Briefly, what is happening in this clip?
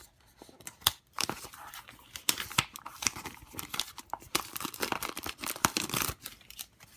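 Hands tearing open and crinkling a blind box's plastic inner bag, in irregular bursts of rustling with short pauses.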